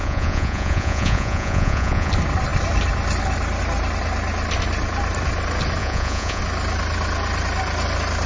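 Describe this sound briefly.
Four-wheel-drive farm tractor's diesel engine running steadily under load as it pulls a disc plough through hard black soil, with a few faint clicks.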